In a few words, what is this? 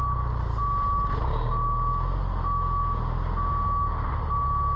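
reversing alarm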